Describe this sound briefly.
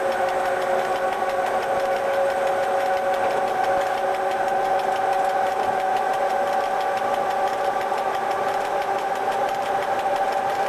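E.656 electric locomotive under way, heard from its cab.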